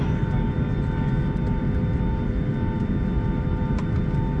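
Boeing 757-300 jet engines at low taxi power, heard inside the cabin: a steady rumble with a constant whine above it.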